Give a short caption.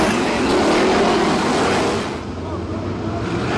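Several winged sprint cars' V8 engines running together in a pack, their pitch rising and falling as the drivers work the throttles.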